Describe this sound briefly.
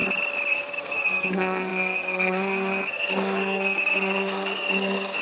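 Twin 1806 brushless motors and propellers of an RC park flyer, heard from its onboard camera, running with a steady high whine that wavers slightly over a rush of air noise. A low, even note cuts in and out several times.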